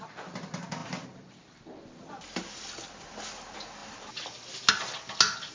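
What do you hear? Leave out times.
Food-preparation sounds: irregular clattering, knocking and handling of utensils and dishes, with some water, louder in spells.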